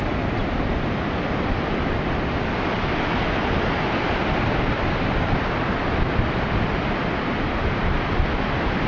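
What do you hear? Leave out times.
Surf breaking and washing up a sandy beach: a steady rush of wave noise.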